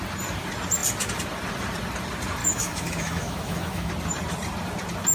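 Hummingbirds giving short, very high squeaky chips and chatters, about five times, over a steady hiss of rain.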